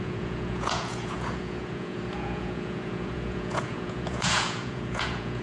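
Kitchen knife chopping garlic on a plastic cutting board: a handful of sharp, irregular knife strikes on the board, the loudest about four and a half seconds in, over a steady low hum.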